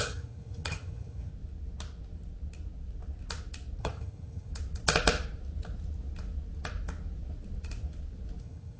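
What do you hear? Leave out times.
Wood fire crackling in a home fireplace: irregular sharp pops and snaps over a steady low rumble.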